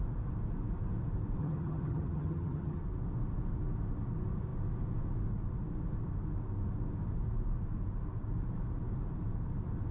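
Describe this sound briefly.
Tyre and wind noise inside the cabin of a Peugeot e-2008 electric SUV at motorway speed: a steady low rumble.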